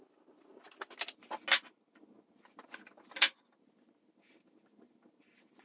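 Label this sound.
clamping squares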